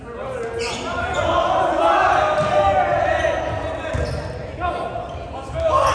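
Players and spectators calling out and shouting in a gymnasium hall during a volleyball rally, with a few sharp thuds of the ball being struck.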